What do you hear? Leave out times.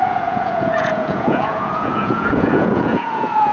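Fire apparatus siren wailing over a diesel engine.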